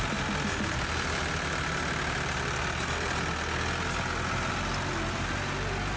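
Ford farm tractor's diesel engine running steadily under heavy load while pulling a loaded sugarcane trolley, with black smoke from the exhaust.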